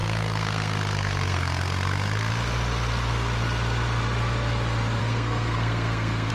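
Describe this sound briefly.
A 15-horsepower compact tractor's engine running steadily while it pulls a rear rotary tiller through the soil.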